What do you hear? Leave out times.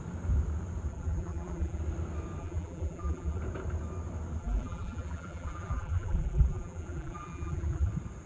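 Outdoor evening ambience: a steady low rumble of distant traffic that swells a couple of times, over a constant high-pitched hum.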